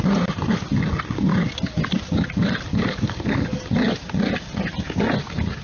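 Dogs growling in play during a tug-of-war over a toy: a continuous run of short, rough growls, a few each second.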